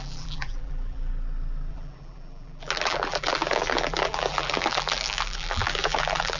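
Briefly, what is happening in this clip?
Car tyre rolling over and crushing objects.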